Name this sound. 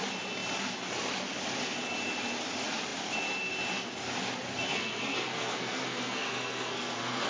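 reversing alarm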